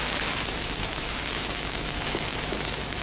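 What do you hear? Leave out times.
Steady rain pattering against a window, a soft even hiss full of small ticks.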